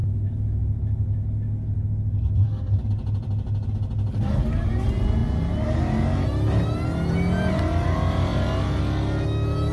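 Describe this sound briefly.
Supercharged V8 of a Ford SVT Lightning pickup heard from inside its cab: a steady low rumble as it waits at the line.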